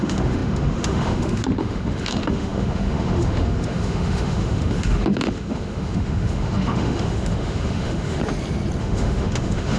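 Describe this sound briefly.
Steady wind noise on the microphone over water lapping at a small boat. A few sharp clicks of pliers working the lure's treble hooks.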